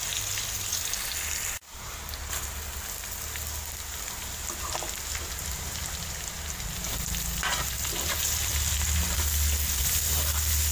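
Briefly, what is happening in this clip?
Sliced shallots and garlic sizzling in hot oil in a wok.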